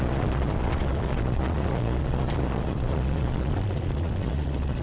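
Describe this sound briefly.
Harley-Davidson Sportster Seventy-Two's V-twin engine running at a steady cruise through loud pipes, mixed with heavy wind rush on the microphone of a bike-mounted camera.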